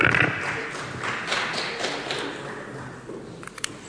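A quick burst of sharp clicks and knocks at the start, then faint room noise in a large hall, with two light clicks near the end.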